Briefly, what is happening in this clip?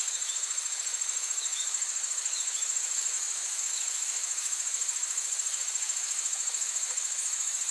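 Steady, high-pitched chorus of trilling insects.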